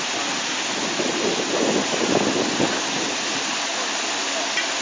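Broken water main spraying at high pressure: a loud, steady hiss of water jetting into the air, not yet shut off.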